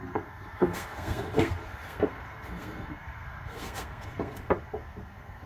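Scattered soft knocks and scuffs on wooden deck boards as a large dog and a cat play-wrestle, the strongest about a second in, around two seconds and near the end.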